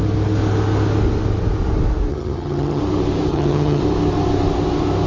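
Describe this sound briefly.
Evinrude 250 two-stroke outboard motor running a bass boat at speed.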